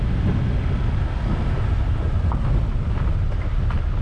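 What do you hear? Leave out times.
Wind buffeting the microphone of a moving rider: a steady low rumble.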